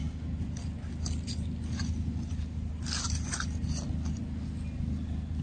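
A few short, dry crackles and snaps, most of them bunched together about two and a half seconds in, over a steady low hum.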